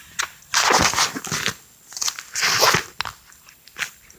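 Phone handling noise: crackling, scraping rustles from fingers and fabric rubbing close to the phone's microphone, in two loud bursts about a second and three seconds in, then a couple of faint clicks.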